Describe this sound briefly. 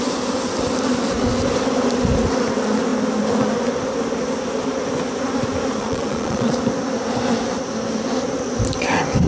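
Honey bees buzzing in a steady hum around an open hive box crowded with bees.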